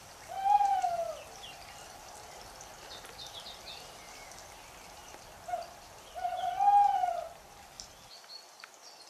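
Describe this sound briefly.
An owl hooting.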